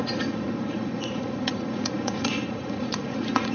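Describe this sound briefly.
Scattered small clicks and taps of a metal spoon and plastic fruit cup handled over a plastic cutting board.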